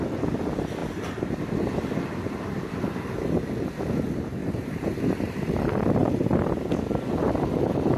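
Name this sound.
street traffic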